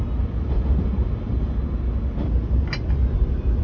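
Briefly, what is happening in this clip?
Steady low rumble of the Rokumon restaurant train running, heard from inside the carriage.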